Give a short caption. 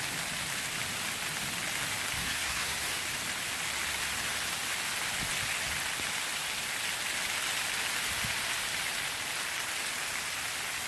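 Steady rain falling on pavement and lawns during a thunderstorm.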